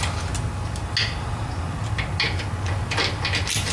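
Metal clicks of a socket wrench working the nuts on a VW Beetle's oil strainer plate to loosen them: one sharp click about a second in, then a few lighter ticks near the end.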